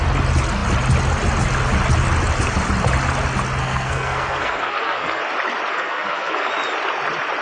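Shallow rocky stream running and trickling steadily. A low hum underneath cuts off about four and a half seconds in.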